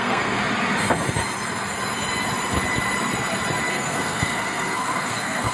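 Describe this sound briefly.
Band sawmill cutting an unbarked meranti log.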